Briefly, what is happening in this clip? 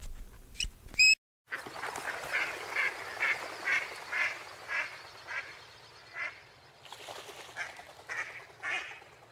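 Two sharp, high squeaks.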